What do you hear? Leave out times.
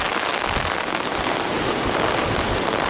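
Steady rain pattering down in a typhoon.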